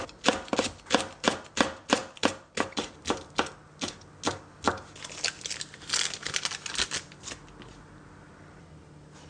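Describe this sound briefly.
Kitchen knife chopping on a plastic cutting board.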